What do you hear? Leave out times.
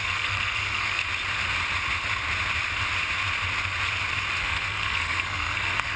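Steady rush of wind over a motorcycle-mounted camera at freeway speed, with the Kawasaki ZX-6R's engine running at a steady cruise as a low rumble underneath.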